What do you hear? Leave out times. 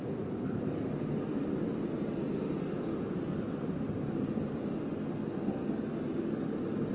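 A steady, loud rushing noise with no distinct tones or beats.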